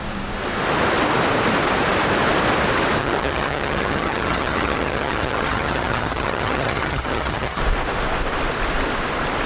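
Water of a shallow rocky river rushing over rapids, a steady even hiss that starts about half a second in. A low rumble joins it about five and a half seconds in.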